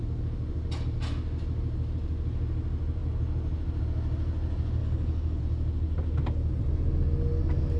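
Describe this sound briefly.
Truck diesel engine idling, a low steady hum.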